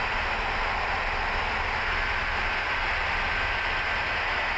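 Ikarus C42B microlight in cruise: the steady drone of its engine and propeller mixed with rushing air noise, with a faint steady high tone above it.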